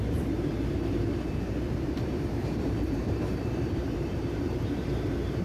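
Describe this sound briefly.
Steady low rumble of a moving vehicle heard from inside, its running and road noise constant throughout.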